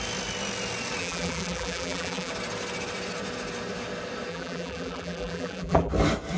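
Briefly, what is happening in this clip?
A power tool working wood.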